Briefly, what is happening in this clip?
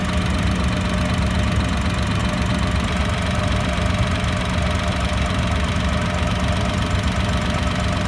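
Honda Acty HH5's small three-cylinder engine idling steadily with the hood hatch open during an air-conditioning refrigerant recharge.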